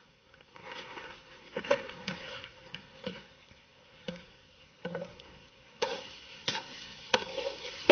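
Chopped okra going into a hot aluminium kadhai of onion-tomato masala and frying with a sizzle, stirred with a metal slotted spatula that scrapes and knocks against the pan. Scattered knocks at first, then thicker, louder scraping strokes in the last few seconds.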